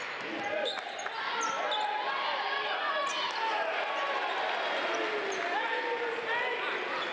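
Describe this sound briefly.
Live sound of an indoor basketball game: the overlapping, unintelligible voices of the crowd and players in the gym, with a basketball bouncing on the hardwood court.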